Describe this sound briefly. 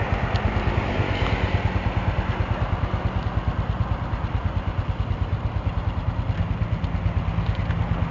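Motorcycle engines running close by, with a steady low engine hum throughout.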